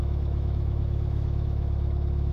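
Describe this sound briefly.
Narrowboat's diesel engine running steadily at a low, even pitch as the boat cruises slowly along the river.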